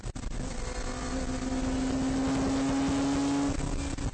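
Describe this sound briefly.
Radical SR3 race car's motorcycle-derived four-cylinder engine at racing speed, heard from the open cockpit: the engine note climbs with the revs, drops sharply at each upshift, and falls away under braking. A steady rush of wind and road noise runs underneath.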